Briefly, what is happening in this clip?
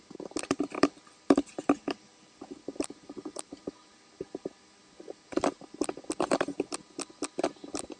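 Computer mouse clicks and keyboard keystrokes, in irregular bursts with short pauses.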